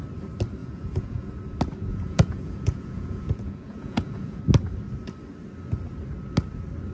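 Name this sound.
football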